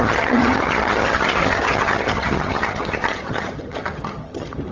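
An audience in a hall applauding, the clapping thinning out and dying away over the last couple of seconds.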